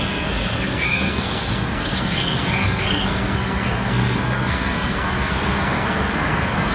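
Outdoor street background: a steady low hum with small birds chirping several times, mostly in the first half.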